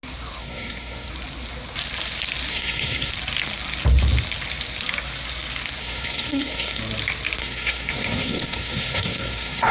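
Breaded chicken pieces shallow-frying in oil: a steady sizzle full of small crackling pops. It starts after a moment of silence and grows louder about two seconds in. Two dull knocks, one about four seconds in and one near the end, come as tongs turn the pieces in the pan.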